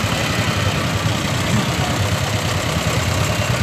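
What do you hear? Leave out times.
Motorcycle engines running amid busy street noise and indistinct voices of a crowd.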